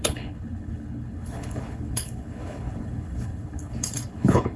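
Cutlery clinking against a plate or dish while eating: two sharp clinks about two seconds apart over quiet room background, with a short softer sound near the end.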